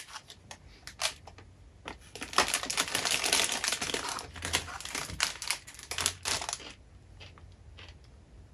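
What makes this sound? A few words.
chip bag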